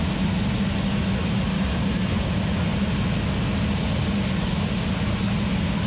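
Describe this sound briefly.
General Electric J85 turbojet engines of jet funny cars running at the starting line. The sound is loud and steady, with no rise or fall in pitch.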